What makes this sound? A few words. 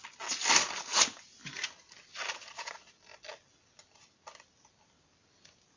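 packaging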